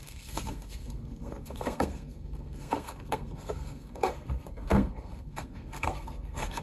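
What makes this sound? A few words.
plastic packaging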